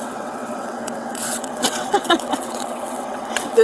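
Rustling and scattered clicks of belongings being rummaged through in a fabric duffel bag, over a steady hum, with brief snatches of voice about two seconds in and near the end.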